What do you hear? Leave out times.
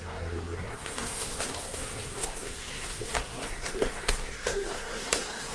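Clear plastic shrink wrap being peeled and torn off a sealed trading-card box, crinkling and crackling with a few sharp snaps. Faint voices run underneath.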